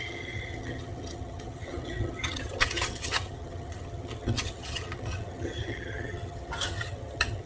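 Kitchen twine being pulled and worked off a roasted rolled chicken on a wooden cutting board: faint string and handling noise with a few sharp clicks, a cluster of them about three seconds in and two more near the end, over a steady low hum.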